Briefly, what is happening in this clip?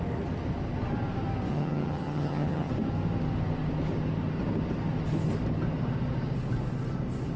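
Kintetsu Osaka Line rapid express train running at speed, heard from inside a car.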